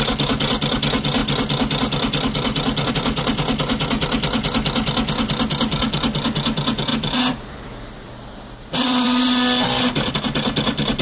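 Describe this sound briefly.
Homemade dot-matrix pen printer built from CD-drive parts running: the CD tray-opening mechanism taps a felt-tip pen up and down while stepper-driven CD-drive sleds step it along, a fast, steady mechanical clicking.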